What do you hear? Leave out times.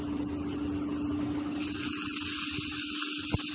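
Chopped aromatics sizzling in oil in a stainless steel pot, with a wooden spatula clicking and scraping against the pot.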